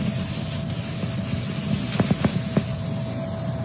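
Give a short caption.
High-voltage plasma arc burning between two carbon rods.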